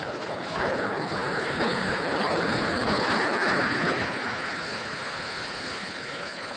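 Ocean surf breaking and washing up a sandy beach. The rush of water swells to its loudest about three to four seconds in, then eases off as the wash spreads and ebbs.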